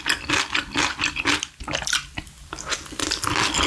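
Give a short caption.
Close-miked wet slurping and chewing of thick, saucy cheese Buldak fire-chicken noodles: a dense, continuous run of sticky smacks and clicks.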